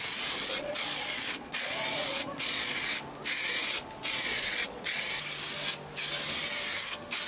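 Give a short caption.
Aerosol rattle can of pearl white paint spraying onto a crash helmet in short passes.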